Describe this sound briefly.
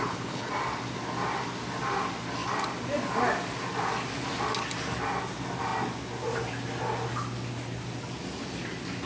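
Hydrotherapy underwater treadmill running with a steady low hum.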